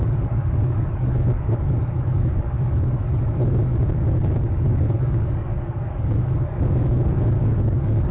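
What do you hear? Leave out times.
A steady low rumble with a hiss above it, dipping slightly in level now and then.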